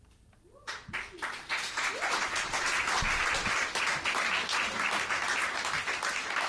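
Audience applauding: the clapping starts about half a second in, fills out quickly, and cuts off suddenly near the end.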